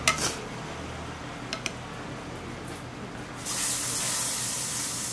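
A sharp double click about half a second in and two fainter clicks a little later, then a steady hiss that starts about three and a half seconds in and carries on.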